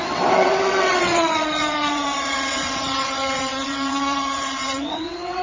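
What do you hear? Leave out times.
Handheld die grinder with a small mounted point grinding metal inside a bore. It gives a high whine that sags in pitch as it is pressed into the work and rises again when eased off, several times over, with a grinding hiss.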